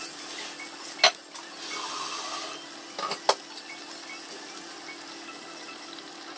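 Kitchen clatter over a steady hum and faint hiss: two sharp clacks of kitchenware, the first about a second in and the loudest, the second about two seconds later.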